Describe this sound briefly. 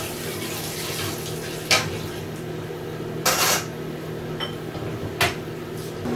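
A steady electrical hum in a small room, with a few scattered sharp knocks and clicks.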